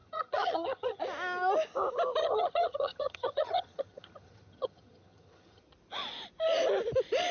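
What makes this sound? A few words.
laughter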